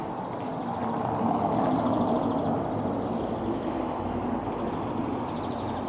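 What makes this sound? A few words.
ambience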